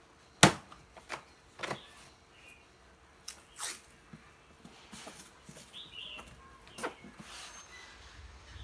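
A hard plastic tool carry case is shut, with one sharp snap about a second in. A few lighter clicks and knocks of handling the case follow, along with short rasps of masking tape being pulled off its roll and pressed onto the lid.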